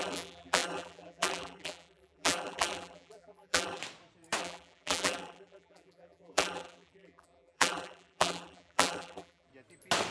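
Handgun shots fired by several shooters along a covered firing line: about seventeen sharp shots at uneven intervals, sometimes two close together, each trailing off in a ringing echo.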